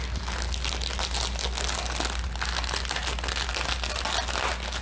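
Clear plastic bag crinkling steadily as hands grip, press and shift it, the bag packed with small sealed packets of diamond painting drills.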